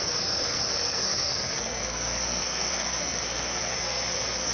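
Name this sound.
tractor engine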